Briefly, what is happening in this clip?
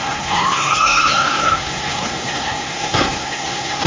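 Bathroom sounds from a bath with warm water.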